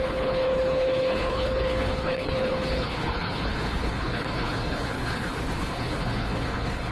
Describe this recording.
Station Message Broadcast, At the station platform